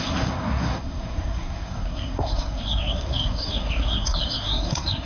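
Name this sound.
bird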